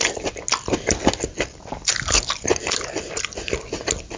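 Close-miked chewing of a mouthful of chicken Caesar salad: irregular crunching clicks, the loudest pair about two seconds in.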